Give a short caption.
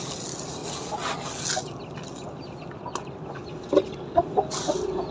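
Plastic bags crinkling and rustling in bursts as feed bags are opened and handled, with a few sharp clicks. Hens cluck now and then.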